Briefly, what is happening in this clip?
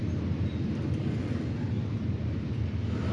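Norfolk Southern double-stack intermodal freight train passing close by: a steady low rumble of wheels on rail from the loaded well cars.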